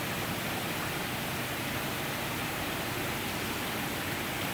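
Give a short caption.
Steady rushing background noise inside a greenhouse conservatory.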